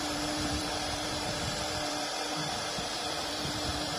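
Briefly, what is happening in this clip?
A 1325 CNC router's 4.5 kW air-cooled spindle running at constant speed while its bit carves a design into an MDF sheet. The sound is a steady whine over a continuous rushing noise, which only swells and dips slightly in loudness.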